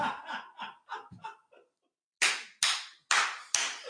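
A woman's laughter trailing off, then after a short pause four loud, sharp hand claps about half a second apart.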